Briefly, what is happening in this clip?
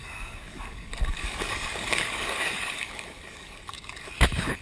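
Seawater splashing and sloshing around a fallen windsurfer and his board, heard close to a GoPro at the water's surface.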